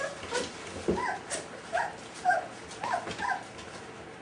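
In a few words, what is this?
puppy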